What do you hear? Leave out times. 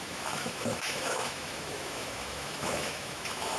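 Handling noise: gloved hands shifting plush teddy bears in a cardboard box, and the box knocking and scraping as it is taken out of a plastic cabinet.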